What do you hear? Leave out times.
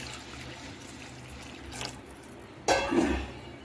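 Water and soaked rice in an aluminium pot being stirred with a ladle: three sloshing swishes.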